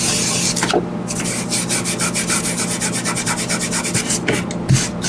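Fingers rubbing soft pastel into construction paper to blend it, faint quick back-and-forth scrubbing at about six strokes a second, with a soft thump near the end.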